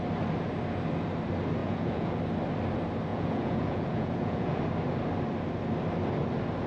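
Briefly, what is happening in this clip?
Scania P410 truck's diesel engine running steadily at cruise, heard inside the cab with tyre and road noise and a thin steady whine over the drone.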